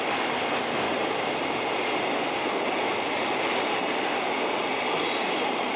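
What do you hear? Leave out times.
Container wagons of a freight train rolling past at speed, a steady loud rumble of wheels on rail echoing in a covered station.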